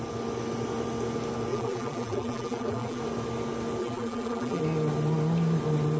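A steady mechanical hum with a few fixed tones in it, from a running kitchen machine. About five seconds in, a lower steady tone joins in short steps for a second and a half.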